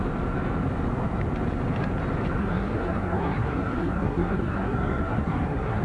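Steady road and wind noise inside a moving car at highway speed, with a faint steady high whine throughout.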